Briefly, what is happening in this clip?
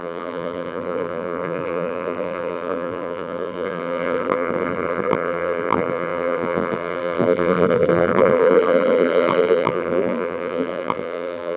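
Underwater sound of a scuba dive: a steady muffled rush.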